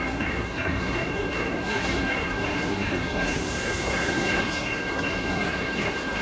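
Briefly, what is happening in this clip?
CN double-stack intermodal container train rolling steadily past, its wheels rumbling and clattering over the rail joints. Over it, the level-crossing warning bell rings continuously.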